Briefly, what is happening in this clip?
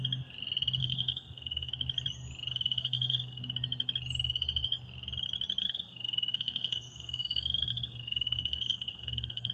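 Spring peepers calling from a flooded woodland pool.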